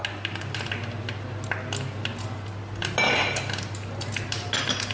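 Tempering crackling in a small steel pan over a gas flame, with scattered sharp clicks and metal clinks of the utensils against the pan over a steady low hum. A short, louder rush about three seconds in.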